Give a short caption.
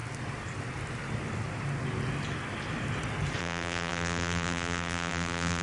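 Heavy rain falling, a steady hiss of noise with a low rumble underneath.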